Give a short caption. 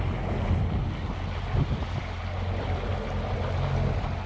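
A boat's outboard motor runs steadily with a low hum while water rushes and splashes along the hull, and wind buffets the microphone.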